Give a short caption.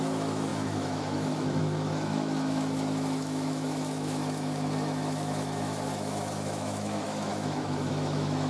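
1978 Hoover Junior Deluxe upright vacuum cleaner's 350-watt motor running steadily with a low Hoover growl. It is being pushed back and forth over carpet, picking up dirt and fluff.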